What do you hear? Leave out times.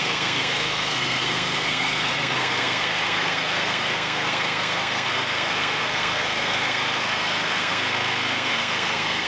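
Petrol engine of a chain sawmill running steadily at speed, driving the saw chain through a log in a lengthwise cut, with a continuous high chain whine over the engine hum.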